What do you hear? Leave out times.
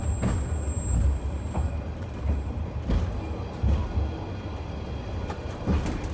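Asa Kaigan Railway DMV, a bus-based dual-mode vehicle, running on rails in rail mode, heard from inside the cabin: a steady low engine drone with irregular knocks and clatter from the track.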